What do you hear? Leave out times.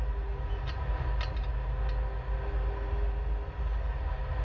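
Turbocharged Vauxhall Astra GSi race car heard from inside its cabin on track: the engine runs at a fairly steady pitch over a heavy low rumble of road and wind noise. Short sharp clicks and rattles come through here and there.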